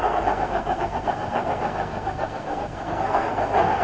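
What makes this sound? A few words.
crowd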